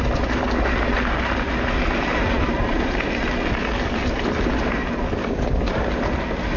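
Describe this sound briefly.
Mountain bike riding over a rough dirt trail: continuous rattling and clattering of the bike with tyre noise, and wind rumbling on the action camera's microphone.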